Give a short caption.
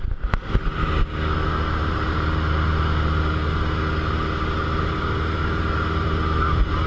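Piston engine and propeller of a high-wing single-engine light aircraft droning steadily in cruise, heard inside the cockpit.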